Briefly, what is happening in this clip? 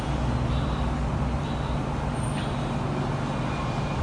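Steady low hum with an uneven rumble underneath, with no distinct events.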